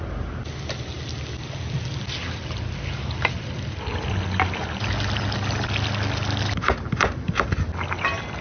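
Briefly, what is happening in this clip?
Kitchen knife cutting food: slicing through a block, raw meat on a wooden cutting board and carrots over a metal bowl, with scattered sharp taps of the blade on the board.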